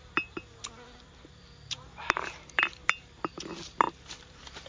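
Stone pestle knocking and clicking irregularly against a stone mortar while chilies and garlic are crushed, ending with a louder knock, over a faint insect buzz.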